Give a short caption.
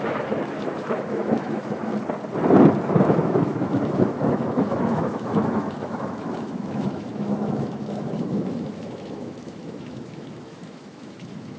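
Thunder rolling over steady rain.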